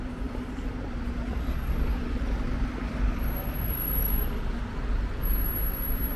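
Road traffic on a city street: motor vehicles running, with a steady engine hum under a continuous rumble.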